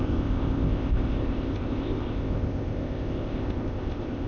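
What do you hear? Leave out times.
Boeing 777-F's GE90 turbofan engines running at idle thrust while the freighter taxis.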